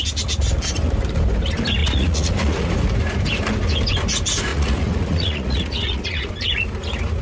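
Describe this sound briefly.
A flock of budgerigars chirping constantly while wings flap and flutter as the birds take flight, over a low rumble.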